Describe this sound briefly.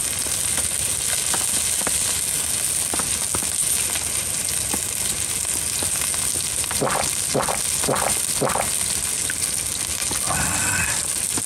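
Chicken neck meat sizzling on a griddle plate over a cartridge gas stove, a steady hiss.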